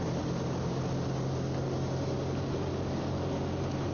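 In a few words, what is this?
bus engine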